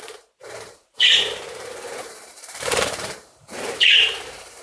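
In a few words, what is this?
budgerigar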